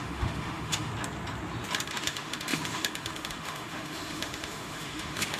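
Fingers mixing rice and curry on a plate, a run of small wet clicks and squelches, thickest about one and a half to two and a half seconds in.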